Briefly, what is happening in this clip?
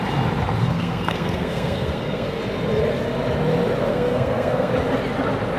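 Several racing jet skis (personal watercraft) running at high revs, their engine pitch rising and falling as riders throttle through turns.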